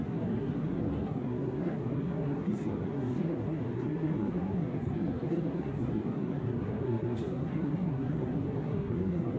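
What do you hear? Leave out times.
Steady jet airliner cabin noise at cruise: an even low rumble of engines and rushing air, with a few faint ticks.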